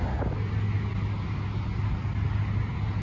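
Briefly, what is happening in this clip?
Steady low rumble of inline skate wheels rolling on asphalt, mixed with wind buffeting the phone's microphone.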